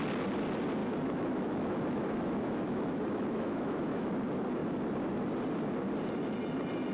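Loud, sustained roar of an atomic bomb airburst: a steady, unbroken rumble that follows the silence after the flash.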